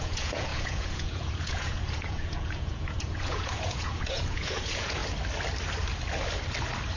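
Water sloshing and splashing as a crowd of alligators shifts about in a shallow pool, with scattered short knocks and clicks.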